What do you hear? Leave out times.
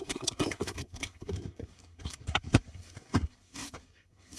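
Water being bailed out of a toilet bowl with a sponge and a plunger: irregular splashes, drips and knocks as the sponge is wrung into a plastic bucket and the plunger works in the bowl.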